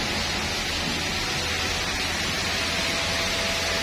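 Hot oil sizzling in a large wok as chopped aromatics fry: a steady, even hiss with a faint low hum underneath.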